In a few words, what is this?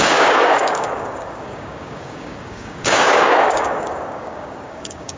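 revolver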